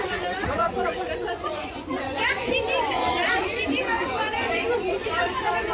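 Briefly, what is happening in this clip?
Indistinct, overlapping chatter of young children and adults talking at once, with no clear words.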